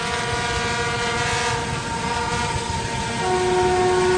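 Drone's motors and propellers humming with a steady whine of several tones, which change pitch about three seconds in as the motor speed changes.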